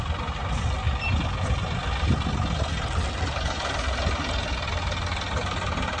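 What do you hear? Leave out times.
Sonalika farm tractor's diesel engine running steadily as it pulls a trailer across loose sand, with a constant low throb.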